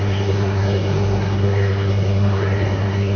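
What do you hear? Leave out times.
A steady low hum throughout, with faint, scattered short higher-pitched sounds over it.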